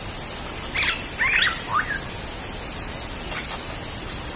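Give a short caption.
A steady, high-pitched drone of insects, like a cricket or cicada chorus.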